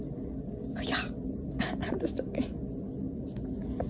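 A young woman's soft whispering and breaths, in a few short bursts, over a low steady room hum.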